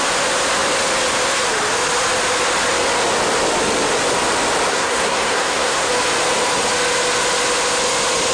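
Brushless motors and 5-inch triple-blade propellers of an FPV racing quadcopter (Racerstar 2403-2300KV motors) heard from its onboard camera: a loud, steady whine over heavy wind and propeller rush. The pitch dips briefly about one and a half seconds in and again near the end.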